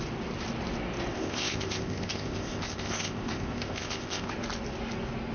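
Bubble wrap and plastic cling film crinkling and crackling as they are pulled and handled around a cardboard box, with irregular sharp crackles throughout.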